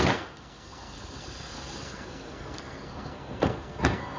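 Sharp smacks from a precision drill squad working its rifles: one loud smack just after the start, then three quick smacks about half a second apart near the end, over a steady background hiss.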